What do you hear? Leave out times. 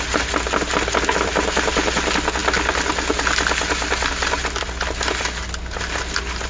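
Epsom salt crystals being poured from a scoop into a plastic tub, a dense patter of granules.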